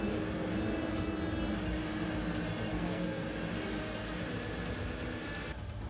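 Forklift running while it moves a crash-test barrier cart, a steady mechanical hum and whine over a low rumble. It cuts off abruptly near the end.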